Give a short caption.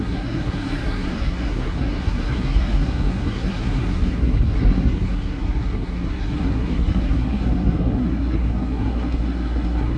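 Steady in-cabin noise of a car driving: low rumble of the engine and of tyres on a wet road.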